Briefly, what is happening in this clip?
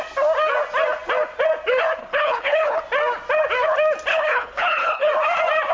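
A pack of four beagles baying together on a scent trail, many short overlapping calls at once.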